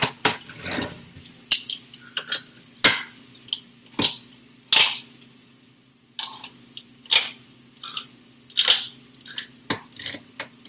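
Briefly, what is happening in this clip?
Kitchen clatter.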